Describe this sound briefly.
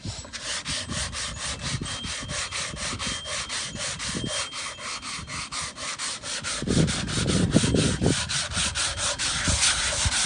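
Wood being hand-sanded with quick, even back-and-forth strokes.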